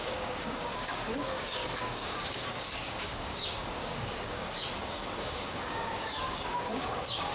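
Outdoor garden ambience with small birds chirping now and then in the background.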